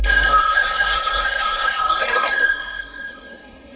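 A corded bedside telephone ringing, one long steady ring of about two seconds. A short rattle comes just after two seconds, as the handset is lifted, and the ring then dies away.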